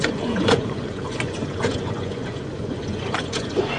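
A boat's motor running at idle with a steady hum, water sloshing against the hull, and scattered short splashes and knocks.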